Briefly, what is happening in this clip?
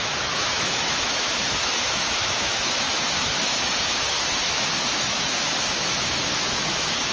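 Water spilling over the Nagashino weir in a broad waterfall: a steady, even rush of falling water with no let-up.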